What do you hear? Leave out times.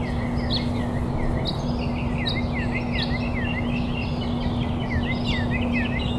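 Small birds chirping continuously, with many quick repeated chirps, over a steady low hum and background noise.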